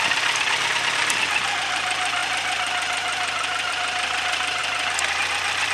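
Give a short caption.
An engine idling steadily, with an even, unchanging running sound.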